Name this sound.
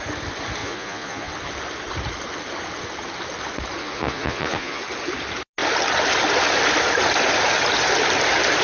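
stream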